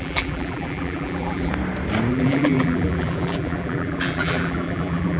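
Steady street-traffic noise with motor vehicles passing, and a short rising-then-falling pitched sound about two and a half seconds in.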